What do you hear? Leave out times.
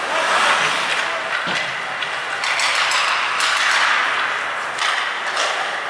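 Ice hockey game sounds: skates scraping and carving the ice in a steady hiss, with sharp clacks of sticks on the puck and the ice scattered throughout, and players' indistinct shouts.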